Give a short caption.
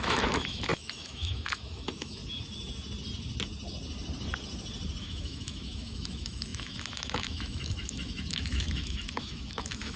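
Fresh wax honeycomb crushed and squeezed in a bare hand: irregular sticky crackling and tearing of the wax cells, with a few louder crackles along the way.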